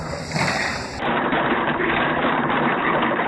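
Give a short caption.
Quarter-scale radio-controlled model aircraft touching down and rolling out after landing: a steady, dense rattling buzz from the airframe and wheels, heard through its onboard camera for most of the clip.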